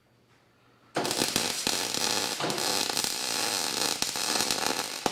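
Electric arc welding. The arc strikes about half a second in, crackles and hisses steadily for about four seconds, then breaks off just before the end. The arc was held too far from the work, which the welder calls a terrible weld.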